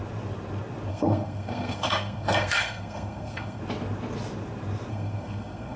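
Paintbrushes being set down and picked up at a painting table: a soft knock about a second in, then a quick run of sharp clicks and clatters over the next second and a half.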